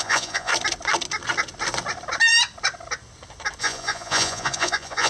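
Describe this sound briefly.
Lavender Old English Game bantam chickens clucking and calling.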